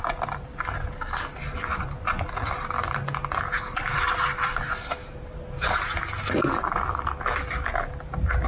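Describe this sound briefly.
Cardboard packaging being opened and handled by hand: irregular scraping and rubbing of card, with many short sharp taps and clicks.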